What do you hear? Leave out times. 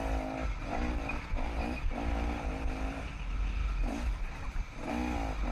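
KTM 300 two-stroke dirt bike engine, heard from onboard, revving up and down in repeated bursts as the throttle is opened and closed, over a steady low rumble.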